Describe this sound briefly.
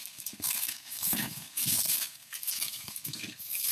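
Clear plastic wrap being torn and crumpled off a box by hand: a run of irregular crinkling and crackling.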